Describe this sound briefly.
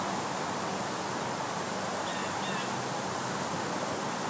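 Outdoor ambience: a steady hiss.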